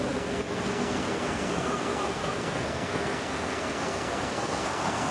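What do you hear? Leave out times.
Steady loud rushing noise of a moving narrow-gauge train.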